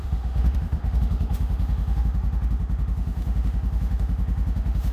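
Polaris RZR Trail side-by-side engine idling steadily just after being started, heard close at the rear, with a fast even pulse.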